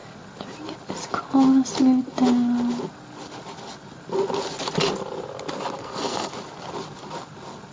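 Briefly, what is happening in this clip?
Thin paper napkin crinkling and rustling as it is smoothed and brushed down with glue, with scattered handling clicks.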